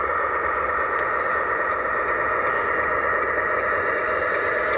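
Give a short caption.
Steady simulated truck-engine running sound from a 1/14-scale radio-controlled tractor truck's sound unit as the model Hino 700 tractor unit drives forward with its container trailer, heard thin and mid-pitched through the model's small speaker.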